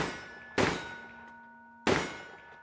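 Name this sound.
rifle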